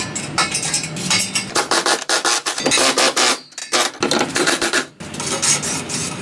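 Irregular metallic clinking and scraping as a titanium exhaust pipe section is unbolted and worked free from under the car, with two brief pauses after the middle.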